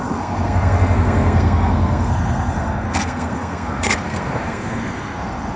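Road traffic: a car's tyre and engine rumble swelling about a second in as it passes close by, then easing off. Two brief sharp clicks come near the middle.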